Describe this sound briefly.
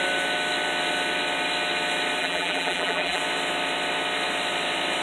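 Air compressor running steadily while air is fed through a hose into a truck tire to inflate it.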